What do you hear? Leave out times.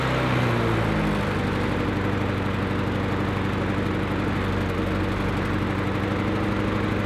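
Briggs & Stratton engine on a Mountfield self-propelled petrol lawnmower, pull-started after priming and catching on the first pull.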